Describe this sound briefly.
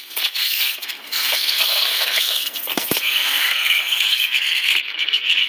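Traxxas LCG Slash RC truck driven hard over dirt, its motor and drivetrain giving a high-pitched whine that rises and falls with the throttle, with scattered sharp knocks.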